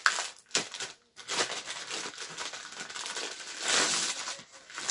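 Packaging crinkling and rustling as it is opened and handled, with a few light clicks and a louder rustle about four seconds in.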